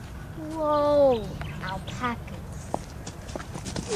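A person's voice making a drawn-out cry that falls steeply in pitch about a second in, followed by a couple of short, quack-like calls.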